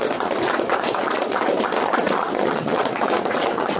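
Audience applauding: a dense, steady patter of many hands clapping that begins at once and carries on through.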